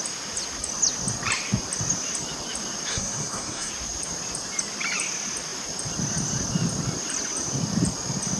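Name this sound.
owl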